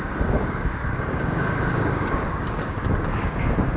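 Motorcycle engine running at low speed as the bike rolls slowly up to a fuel pump, with wind rumbling on the helmet-mounted microphone.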